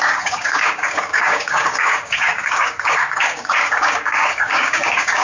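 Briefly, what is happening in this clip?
A crowd applauding steadily, many hands clapping without a common beat.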